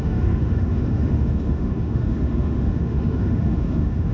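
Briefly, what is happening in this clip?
Cabin noise of a Boeing 737-700 climbing out after take-off: a steady low rumble of the CFM56-7B engines and airflow, with a few faint steady whining tones above it.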